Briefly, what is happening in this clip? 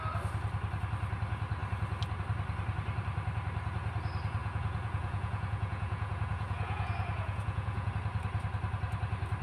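A small engine running steadily at an even speed, with a few faint short chirps over it.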